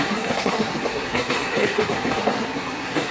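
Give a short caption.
Freight train of enclosed car-carrier wagons rolling past close by: a steady rumble and rattle of steel wheels on the rails, with frequent sharp clicks and knocks from the wheels.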